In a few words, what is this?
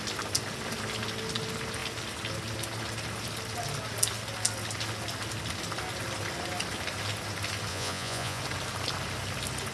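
rain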